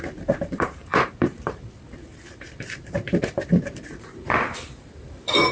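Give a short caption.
Spatula scraping thick cake batter out of a plastic bowl into a springform pan: intermittent wet scrapes and plops.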